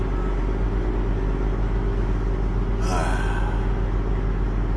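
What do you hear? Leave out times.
Peterbilt 379 semi truck's diesel engine running low and steady inside the cab as the truck creeps along at walking pace, with a handful of short sharp noises scattered through.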